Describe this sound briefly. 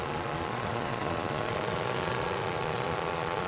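Powered paraglider's engine and propeller running steadily in flight.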